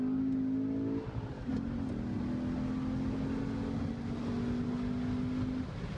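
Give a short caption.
Chevrolet C7 Corvette Stingray's V8 engine heard from inside the cabin, accelerating hard.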